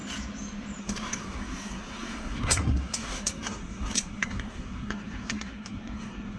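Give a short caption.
Scattered sharp metallic clicks and clinks of locking pliers being handled and worked on small metal parts, over a steady low hum.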